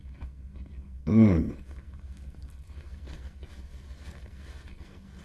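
A person chewing a bite of grilled steak, with soft wet mouth clicks, and a short falling vocal sound of appreciation about a second in. A steady low hum runs underneath.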